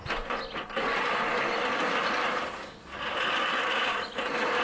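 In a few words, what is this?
lawn mower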